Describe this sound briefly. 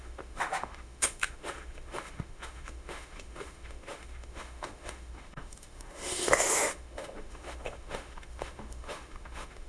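Close-miked chewing and wet mouth sounds of a person eating creamy rice-cake tteokbokki and noodles: a steady run of small clicks and smacks.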